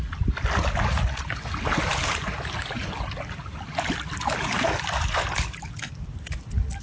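Bare feet splashing and sloshing through shallow muddy water and soft mud, in irregular bursts.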